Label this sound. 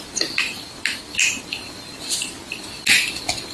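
ink cartridge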